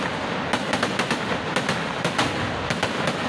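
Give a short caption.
Fireworks display.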